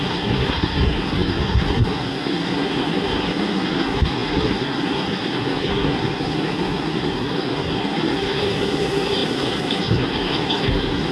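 Outdoor ambience at a watering hole: a steady hiss with a thin high whine and a few short low thumps. There are faint short chirps about eight to ten seconds in.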